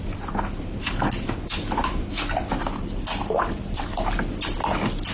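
Aquarium filter foam sponge squeezed repeatedly by hand under water in a basin, with faint, irregular squelches and little splashes about two a second, as the dirt is pressed out of it.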